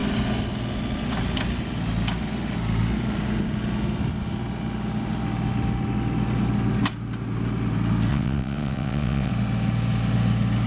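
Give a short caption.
Bobcat 325 mini excavator's diesel engine running steadily while the machine tracks, swings and works its boom, the engine note stepping up a few times. One sharp clank comes late on.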